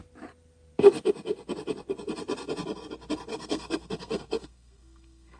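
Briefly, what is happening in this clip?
A pencil writing, its lead scratching across the surface in quick strokes.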